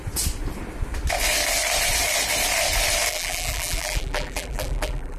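Stirring inside a clear plastic tub: plastic scraping and rattling for about three seconds, with a few sharp clicks before and after.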